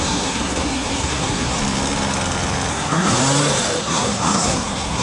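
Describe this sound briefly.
Small single-cylinder gasoline engine of a kids' mini kart running.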